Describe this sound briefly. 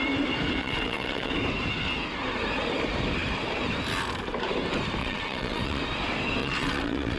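E-mountain bike ridden over a dirt trail: wind rushing over the microphone with tyre and rattle noise. A high whir comes and goes, and a few sharp knocks sound as the bike hits bumps.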